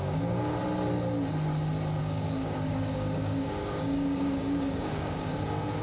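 Ferrari F50's 4.7-litre V12 running at low revs, its pitch swelling up about half a second in and again around four seconds in as it is gently revved.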